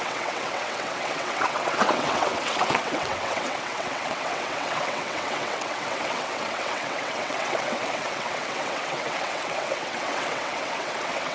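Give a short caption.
Rocky mountain stream running over a small cascade into a pool.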